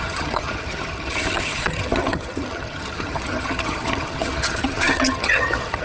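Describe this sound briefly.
Mountain bike riding a dirt road: chain, freewheel ratchet and frame rattling and clicking irregularly over a steady rumble of rolling and wind.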